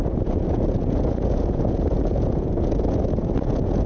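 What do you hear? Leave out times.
Steady wind rumble on the microphone of a motorcycle-mounted camera at road speed, blended with the motorcycle's engine and road noise.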